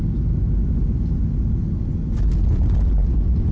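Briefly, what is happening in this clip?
Boeing 737-800 cabin noise on landing: a steady rush of engine and airflow.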